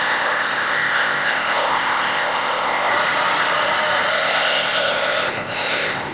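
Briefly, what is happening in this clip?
Electric drive motors and hydraulic pump of a 1/14-scale metal RC hydraulic backhoe loader, whirring steadily as the machine drives and turns.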